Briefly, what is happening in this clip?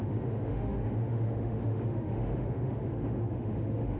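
Nagano Electric Railway's former Odakyu HiSE Romancecar train running on the line, heard from inside the car: wheels click over rail joints, often in pairs, over a steady running rumble and a faint hum.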